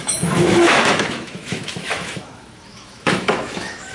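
Rusted metal frame being handled and loaded onto a handcart: clattering and scraping of metal, a quieter lull, then a sharp clunk about three seconds in followed by further knocks.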